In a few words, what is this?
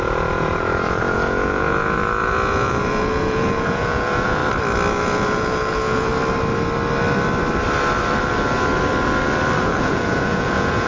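motorcycle engine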